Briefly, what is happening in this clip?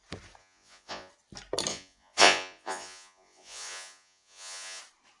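A handful of sharp knocks and clunks as things are handled on a metal worktable.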